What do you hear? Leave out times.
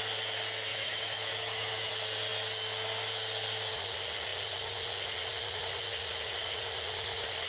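Handheld electric power tool with a Scotch-Brite pad running steadily with a whine, buffing metal polish into a cast iron machine table.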